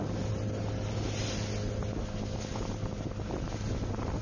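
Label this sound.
outboard motor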